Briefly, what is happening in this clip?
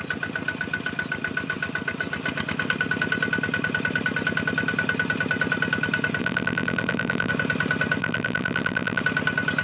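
Single-cylinder diesel engine of a Kubota two-wheel walking tractor running under load as it pulls a plough through the soil.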